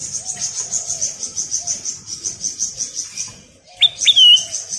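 Ruby-throated bulbul (kutilang emas) calling: two loud, sharp whistled notes about four seconds in. Before and after them runs a steady, rapid, high-pitched pulsing trill of about seven pulses a second.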